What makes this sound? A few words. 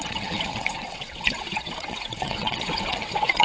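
scuba bubbles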